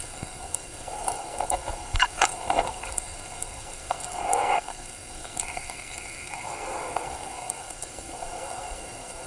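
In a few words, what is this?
diver breathing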